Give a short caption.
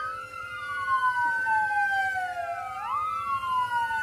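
Several emergency-vehicle sirens sounding at once.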